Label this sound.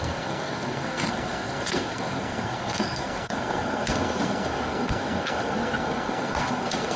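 knocks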